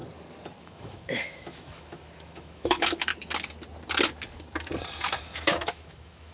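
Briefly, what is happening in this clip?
Scattered clicks, knocks and rustles of someone climbing into a truck cab across the seat.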